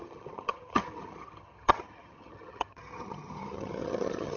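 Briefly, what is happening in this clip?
Skateboard on concrete: sharp clacks of the board popping and landing several times, with stretches of wheels rolling.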